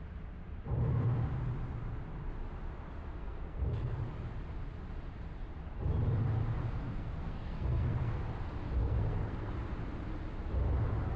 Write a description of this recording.
Underneath the Rhine bridge at Wesel. The sounds of cars crossing the bridge and resonating in the big metall architecture. Some birds chirping. First recorded without wind protection. soundmap d - social ambiences and topographic field recordings